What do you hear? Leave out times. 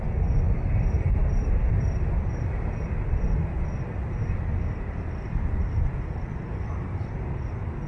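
Vehicle driving slowly along a sandy track, heard from inside the cabin as a steady low rumble.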